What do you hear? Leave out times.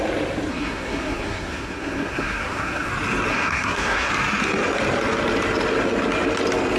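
Model train running on the layout track, a Sentinel diesel shunter hauling a short rake of wagons.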